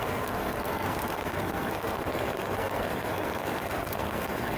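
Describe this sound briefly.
Steady rain falling on leafy garden plants: an even hiss, dotted with sharper ticks of single drops striking leaves.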